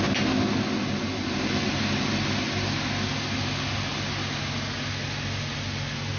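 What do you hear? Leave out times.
Steady hum and hiss of a kitchen extractor fan running over a stovetop pan.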